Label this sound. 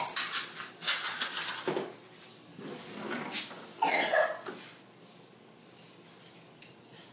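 cough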